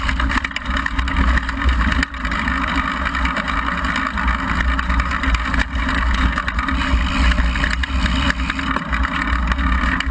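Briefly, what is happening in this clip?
Wind buffeting a GoPro on a downhill mountain bike ridden at speed, with the rumble of knobby tyres over gravel and dirt and frequent knocks and rattles from the bike as it hits the rough trail.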